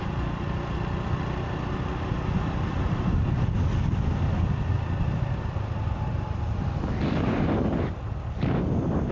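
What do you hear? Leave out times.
Motorbike riding along a road, its engine running steadily under a heavy low rumble of wind on the microphone.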